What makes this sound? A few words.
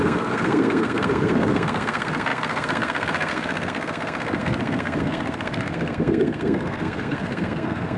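tractor engine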